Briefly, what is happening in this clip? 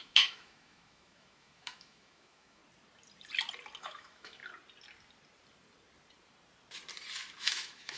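A metal spoon clinks against a ceramic bowl a few times.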